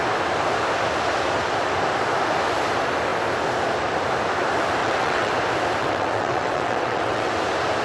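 Jet engines of a Boeing 737-800 (CFM56-7B turbofans) running as the airliner taxis slowly along the runway. The noise is a steady, even rush that holds at one level and pitch throughout.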